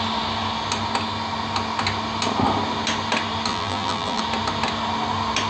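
Small tactile push-buttons on an Anet A8 3D printer's LCD control panel clicking as they are pressed again and again at an uneven pace, over a faint steady hum. The panel is not responding to the presses.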